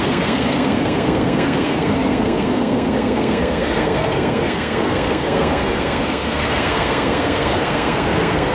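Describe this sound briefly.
Freight train of auto rack cars rolling past, a steady loud rumble and rattle of wheels on rail.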